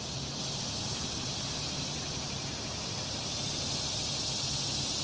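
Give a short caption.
Insect chorus, a dense high buzzing hiss that swells and fades slowly several times, over a steady low background rumble.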